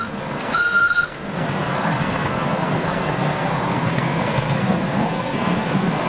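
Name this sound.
steam locomotive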